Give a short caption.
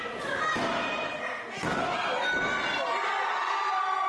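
A few heavy thuds of wrestlers hitting the canvas of a wrestling ring.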